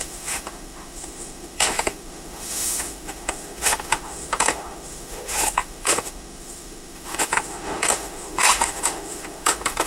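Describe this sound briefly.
Plastic audio cassette cases clacking as they are picked up and set down on a stack: a dozen or so sharp, irregular clicks.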